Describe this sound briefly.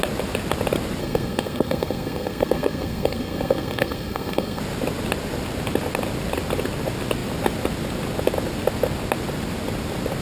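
Underwater ambience.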